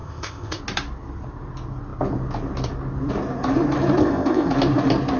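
Scattered light clicks and taps at irregular times as fabric is handled and adjusted under a sewing machine's needle, with the machine not stitching, over a faint steady low hum.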